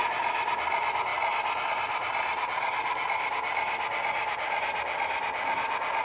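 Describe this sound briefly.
HO-scale Broadway Limited brass-hybrid model of a Northern Pacific A-3 4-8-4 steam locomotive running with a freight train. It gives a steady train sound: the engine's onboard sound system plays steam-locomotive running sounds over the rolling of the model cars.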